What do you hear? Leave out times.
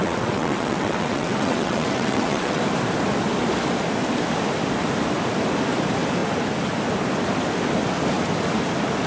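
Whitewater rapids rushing steadily, a dense, unbroken river noise.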